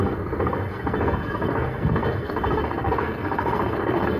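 Eicher tractor's diesel engine running steadily with a rattling note, and a horn giving one short toot near the end.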